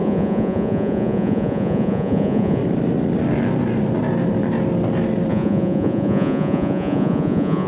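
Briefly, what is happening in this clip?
Several motorcycle engines running together, their pitches rising and falling as the riders throttle and shift.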